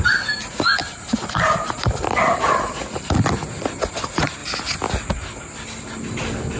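Siberian husky whimpering in short high whines, mixed with several sharp clicks and knocks.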